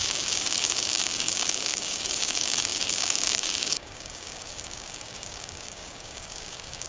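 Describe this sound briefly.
Slices of raw meat sizzling in hot oil in a small frying pan over a wood fire, as pieces are laid in with tongs.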